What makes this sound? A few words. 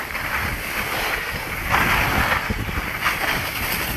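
skis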